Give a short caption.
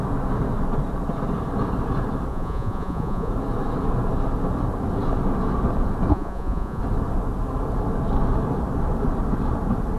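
Double-stack intermodal freight train's well cars rolling past: a steady rumble of steel wheels on rail.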